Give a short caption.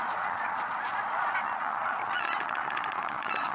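A large flock of wild geese flying overhead, many honks blending into a steady chorus.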